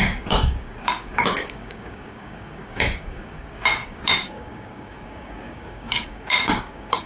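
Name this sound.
spoon and bowl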